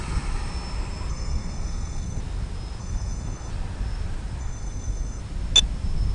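Electric-powered FPV model aircraft in flight under power: a steady rushing noise with a faint, thin high whine, and one sharp click near the end.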